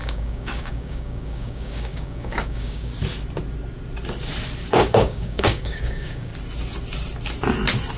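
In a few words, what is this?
card pack wrapper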